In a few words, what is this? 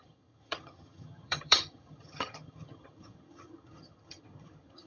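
hammer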